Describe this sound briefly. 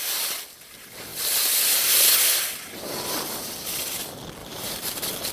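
Wind buffeting the microphone during a fast ski descent, mixed with the hiss and scrape of skis running over packed snow. The noise swells and eases several times.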